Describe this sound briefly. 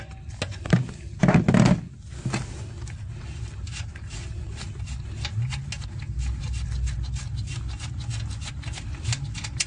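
Wrench clicking and scraping on the exhaust gas temperature sensor's 17 mm hex as it is loosened.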